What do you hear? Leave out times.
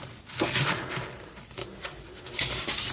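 Glossy pages of a photobook being turned by hand.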